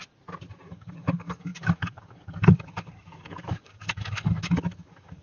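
Irregular clicks and light metallic taps from handling a switch-mode power supply's sheet-metal cover and a screwdriver, with a louder knock about two and a half seconds in.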